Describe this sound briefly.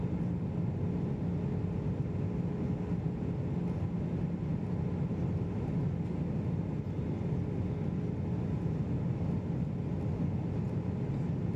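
Cabin noise of an Airbus airliner in flight, heard from a window seat over the wing: the steady drone of the turbofan engine and rushing air, with a low hum running through it.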